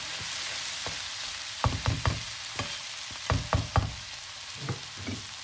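Vegetables sizzling in a frying pan while a spatula stirs them. The spatula knocks against the pan in two quick runs of about three knocks, around one and a half and three and a half seconds in.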